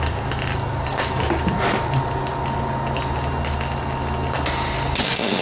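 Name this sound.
MIG welder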